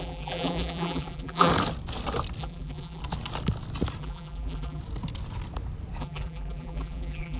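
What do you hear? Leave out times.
Handling noises of fishing gear.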